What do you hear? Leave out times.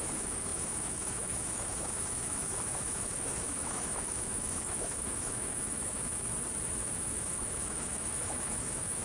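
Steady, high-pitched chorus of insects trilling without a break, like crickets on a summer evening.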